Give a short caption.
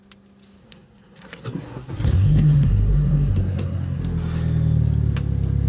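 Car engine being started from inside the car. A faint hum and a few light clicks come first.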